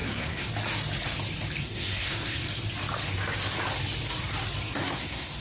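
Tap water running and splashing over oysters being rinsed by hand in a metal bowl, with a few clacks of shells knocking together.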